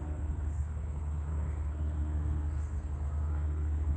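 Distant Cessna 182P Skylane's six-cylinder piston engine and propeller at takeoff power, a steady low drone as the plane departs.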